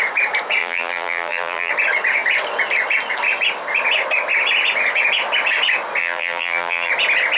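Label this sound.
duckling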